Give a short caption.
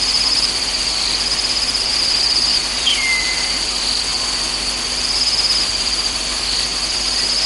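Night insect chorus: a steady, high, shrill trilling of crickets.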